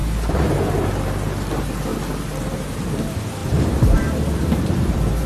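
Steady rain falling with rolling thunder: a rumble swells about half a second in and another rolls in around four seconds in.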